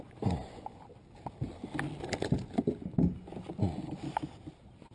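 A small largemouth bass flopping and knocking against the plastic deck of a Hobie kayak as it is swung aboard and handled, an irregular run of knocks and thumps, loudest about three seconds in.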